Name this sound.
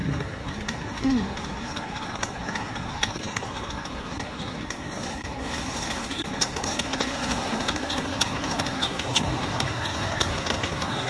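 dump truck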